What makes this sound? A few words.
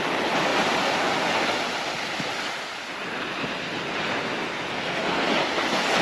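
waves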